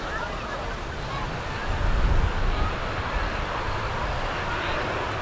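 Distant jet airliner engines: a low steady rumble that swells about one and a half seconds in, over a faint outdoor background hiss.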